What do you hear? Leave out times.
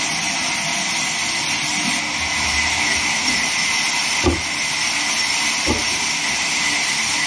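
Large vertical band saw running and cutting through log slabs, a loud steady hiss. A few short knocks come as the wood is shifted on the steel table.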